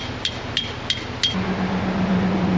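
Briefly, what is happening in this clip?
Thin steel stake being driven into rocky ground.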